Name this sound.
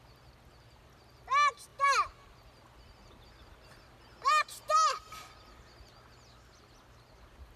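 goose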